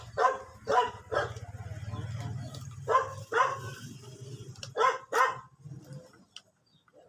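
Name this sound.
dog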